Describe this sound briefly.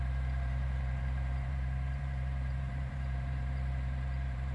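Crane truck's engine running steadily to drive the boom's hydraulics while a pallet is lifted off the bed.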